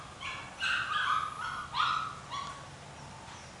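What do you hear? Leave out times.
Eight-week-old Portuguese Water Dog puppies yipping and whining.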